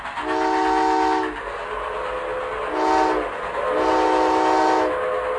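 Train whistle sounding three chord-like blasts, long, short, then long, over the steady running noise of a train.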